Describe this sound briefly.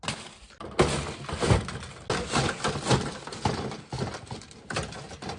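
Old, brittle plastic car dashboard cracking and crunching as it is broken up and forced into a plastic bin.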